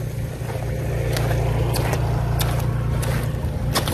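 A motor hums low and steady while water splashes and runs out of the slots of an 8-slot perforated corrugated drainage pipe near its inlet. A few small splashes stand out over the flow.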